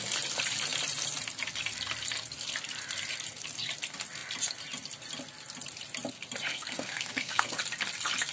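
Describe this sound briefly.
Cheese triangles deep-frying in hot oil: a dense sizzling and crackling hiss that gradually dies down.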